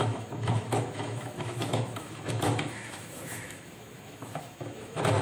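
Screwdriver turning the terminal screw of a miniature circuit breaker to clamp a wire in a plastic distribution box: scattered small clicks and knocks, the loudest about five seconds in.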